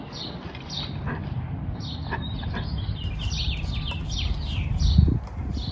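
Small birds chirping, many short falling notes in quick succession, over a steady low rumble, with a louder low thump about five seconds in.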